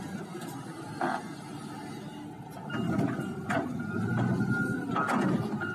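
Diesel engine of a wheel loader with a log grapple running under load, with sharp knocks of the grapple and logs striking each other, the loudest a little past four and a half seconds in. Over the second half a short beep repeats about twice a second.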